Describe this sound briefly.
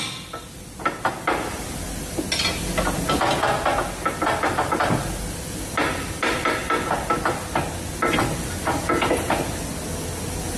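Metal tools clinking and clanking on the steel lower control arm and its bolts of a Mazda CX-5 as a wrench and bar work the bolts loose, in irregular bunches of sharp, ringing clicks with quieter gaps between.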